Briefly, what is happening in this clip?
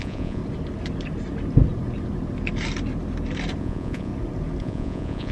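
A person chewing a bite of burger, with its foil wrapper crinkling now and then, over the steady low hum of a car interior.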